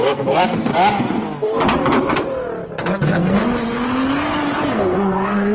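Sports car engine revving in a series of short rising bursts, with several sharp pops from the exhaust, then holding a steadier note that dips and rises again near the end.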